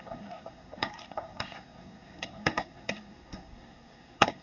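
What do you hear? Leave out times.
Diced peppers sizzling in a cast iron skillet on a wood stove while a metal spoon stirs them, knocking and scraping against the pan in many sharp clicks.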